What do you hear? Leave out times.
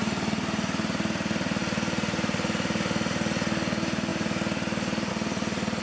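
Single engine of an MTD Lawn Flite 11 HP ride-on lawn tractor running steadily at an even speed.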